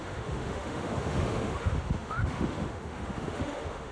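Sea surf washing in at a swimming beach, with wind buffeting the microphone.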